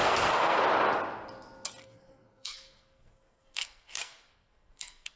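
CZ TS 2 Racing Green pistol fired rapidly, about five shots a second, the shots echoing in an indoor range and dying away about half a second in. A few sharp clicks follow as the pistol is handled.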